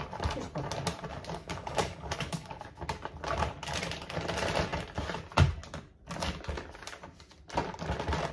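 Plastic bag crinkling and rustling as puff pastry dough is packed into it: a dense run of small crackles, with a low thump about five and a half seconds in.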